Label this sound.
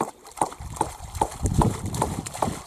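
hammering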